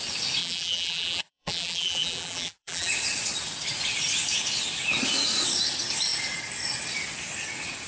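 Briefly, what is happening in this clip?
Riverside ambience: birds chirping over a steady high hiss.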